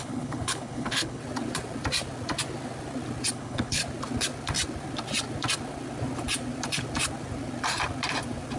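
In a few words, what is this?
cardboard scraping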